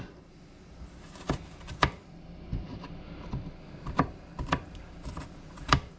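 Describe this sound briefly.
Kitchen knife chopping garlic cloves on a plastic cutting board: irregular sharp taps of the blade striking the board, some in quick runs and some single, with short pauses between.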